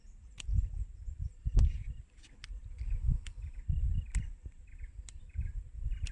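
Tropical forest ambience: a steady high insect drone with short chirping calls repeated several times a second. Over it are irregular low rumbles and about eight sharp clicks close to the microphone.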